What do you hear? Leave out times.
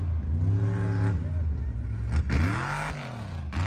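Mega truck's big engine revving hard, the pitch climbing and dropping several times in quick succession.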